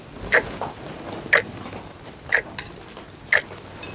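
A clock ticking, one sharp tick about every second, four ticks in all, with a fainter extra click between the third and fourth.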